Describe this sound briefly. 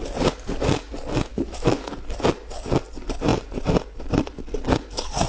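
A person biting and chewing hard ice close to the microphone.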